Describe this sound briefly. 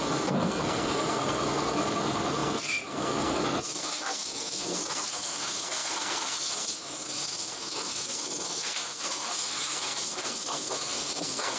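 Pneumatic dual-action sander running steadily on the engine-bay sheet metal.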